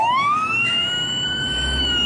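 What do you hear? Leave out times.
Fire engine responding with its siren.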